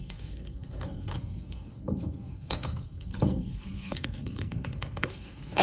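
A sheet of paper being folded and creased by hand, with soft rustles and short crackles and one louder, sharper crackle a little before the end.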